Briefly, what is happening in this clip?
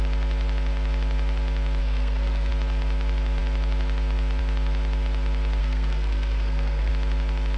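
Steady electrical mains hum: a low, unchanging drone with a ladder of higher buzzing overtones over faint static hiss.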